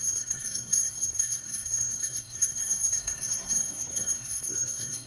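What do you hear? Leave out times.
Sanctus bells, a cluster of small altar bells, shaken in a continuous jingling ring, marking the elevation of the consecrated host.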